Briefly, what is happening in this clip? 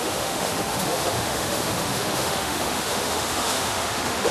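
Shallow, fast river running over rocks and riffles: a steady wash of flowing water.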